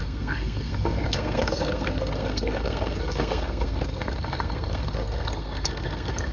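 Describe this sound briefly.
Diesel and water trickling out of a tractor's fuel water separator drain into a plastic tub, with a few light clicks. The separator is being drained of water that has built up in its bowl.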